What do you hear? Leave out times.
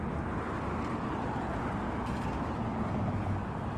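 Road traffic passing.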